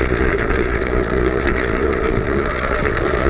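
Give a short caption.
Steady rumble of riding noise picked up by a camera on a Brompton folding bicycle ridden at speed, mostly tyre and wind noise, with a sharp click or rattle now and then.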